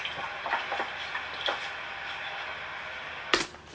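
Milk running and splashing out of a plastic gallon jug onto a tile floor, a steady wash of liquid noise. A sharp click comes near the end.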